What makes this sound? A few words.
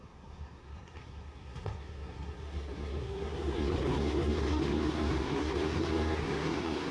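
drone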